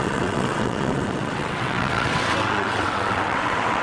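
Steady street traffic noise: an even engine rumble with hiss and no breaks.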